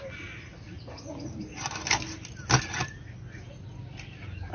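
A few short rasping scrapes about two seconds in, then a single sharp knock, as fish is worked against a blade fixed on a wooden block.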